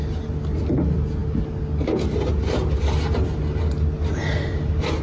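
Steady low machinery hum with a constant tone, broken by a few light knocks and clicks.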